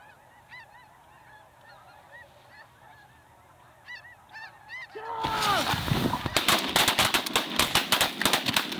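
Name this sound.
snow geese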